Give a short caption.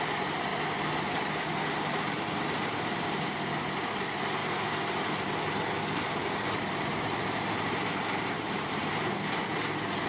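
Haybuster IG-11 tub grinder running steadily at working speed: its 300-hp John Deere six-cylinder diesel engine and hammermill make a loud, even machine noise with a constant hum.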